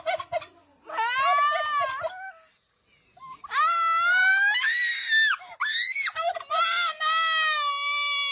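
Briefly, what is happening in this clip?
A boy screaming and wailing in fright at a turkey.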